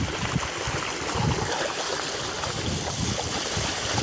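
Wind buffeting the phone's microphone: low gusty rumbles over a steady hiss.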